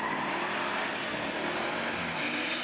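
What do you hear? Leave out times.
Ford SVT Lightning pickup's supercharged V8 revving up sharply and held at high revs while its rear tyres spin in a burnout.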